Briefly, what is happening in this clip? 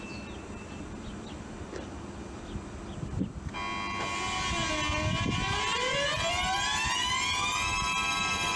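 TrainOSE passenger train pulling away from the platform.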